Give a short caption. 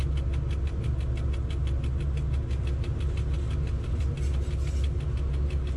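Steady low rumble and hum inside an electric freight locomotive's cab as it rolls slowly.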